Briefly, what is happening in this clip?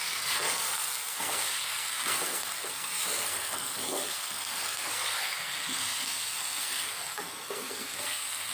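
Pieces of potato, pumpkin and drumstick sizzling in mustard oil in a pan, with a steady hiss. A slotted spatula stirs and tosses them, scraping the pan in irregular strokes.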